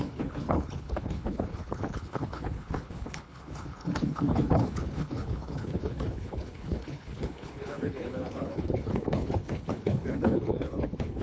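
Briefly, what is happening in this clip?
Repeated dull thuds of a long wooden pestle pounding a coarse, grainy mixture in a clay mortar.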